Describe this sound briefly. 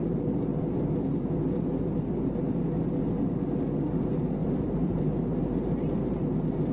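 Steady cabin noise of an Airbus A320-family jet airliner in flight, heard from a window seat: an even rush of airflow and engine drone with a steady low hum running through it.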